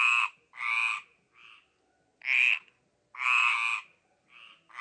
Chemin du Collet, Tourrette-Levens, France - Nocturnal Concerto of Frogs
Nocturnal concerto of common frogs by a swimmingpool in the Nice hinterland.
Set up: Tascam DR100 MK3 / Lom Usi Pro mics in ORTF.
France métropolitaine, France, 27 July, 00:30